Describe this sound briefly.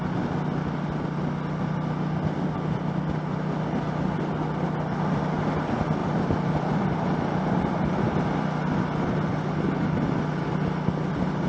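2013 Triumph America's 865cc parallel-twin engine cruising at steady freeway speed, a constant low drone with little change in engine speed, mixed with steady wind and road noise.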